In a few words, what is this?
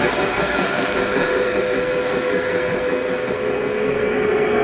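mixer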